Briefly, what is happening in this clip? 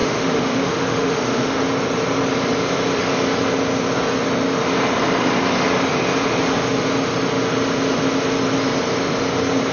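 Drill press running with a chuck-mounted wire wheel scrubbing surface rust off a quarter-inch steel plate.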